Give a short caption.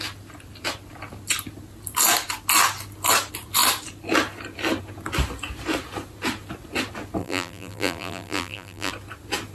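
Close-miked chewing and crunching of a fresh lettuce leaf wrapped around spicy snail salad. Louder bursts of crisp crunches come a few times, with softer chewing between.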